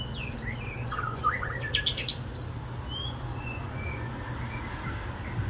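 Songbirds singing and chattering with varied whistled notes and quick pitch slides: a busy run in the first two and a half seconds, then sparser single whistles. A steady low hum runs underneath.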